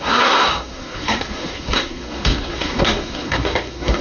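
Footsteps on a wooden floor, a knock about every half second, after a brief rustle at the start.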